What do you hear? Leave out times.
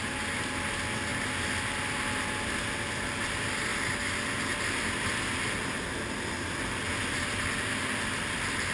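ATV engine running steadily while riding, over a constant rush of tyre and wind noise.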